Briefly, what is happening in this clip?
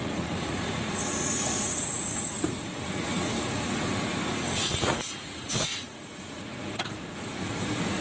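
Wood corner-block cutting machine running: a saw blade cutting through a wooden board with a steady noise.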